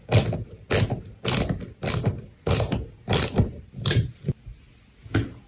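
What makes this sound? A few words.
ratchet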